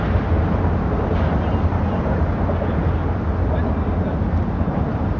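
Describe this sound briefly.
Open-air ambience at a soccer field: a steady low background rumble, with faint distant shouts from players on the pitch.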